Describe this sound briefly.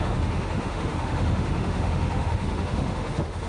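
A boat's engine running steadily under way, a deep continuous drone, with brief scattered voices over it.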